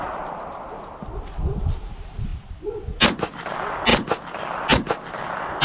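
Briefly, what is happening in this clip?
Beretta 85 pistol firing .380 ACP full metal jacket rounds.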